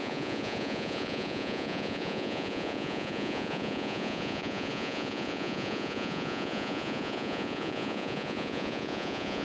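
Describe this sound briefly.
Steady rushing of water pouring over a low-head dam spillway, an even unbroken roar.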